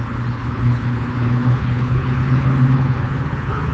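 A low, steady motor hum that swells slightly and then stops about three and a half seconds in.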